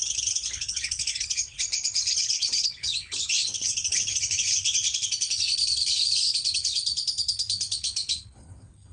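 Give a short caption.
Small pet parrots chattering in long, fast, high-pitched runs, broken by a few short pauses.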